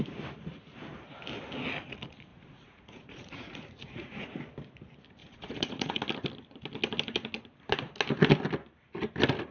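Newspaper and packaging rustling and crackling as hands unwrap a phone box. The crackles come thick and fast in the second half.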